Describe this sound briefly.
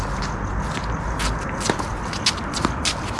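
Tennis ball being struck and bouncing.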